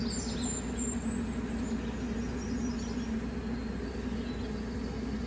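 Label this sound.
motor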